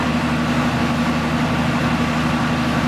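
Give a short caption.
Outboard motor pushing a small aluminium fishing boat along at cruising speed, a steady engine drone over the rush of water and wind.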